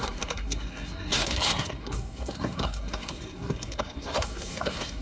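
Eating sounds: light, scattered clicks and scrapes of a plastic fork in foam takeout bowls, with a short burst of rustling about one and a half seconds in.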